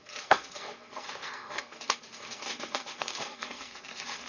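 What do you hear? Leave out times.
Aluminum foil and a cut plastic bottle being handled and pressed together, crinkling and crackling with irregular sharp clicks throughout, as the foil is pushed back into the bottle.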